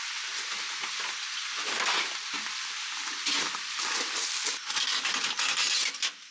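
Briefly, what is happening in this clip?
Irregular crunching footsteps and shuffling on crushed-stone gravel, with short clicks of a metal wood stove and its flue pipe being handled.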